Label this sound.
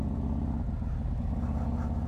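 motorcycle engine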